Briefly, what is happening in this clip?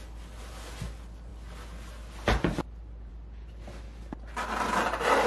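Clothes and bags rustling as a suitcase is packed.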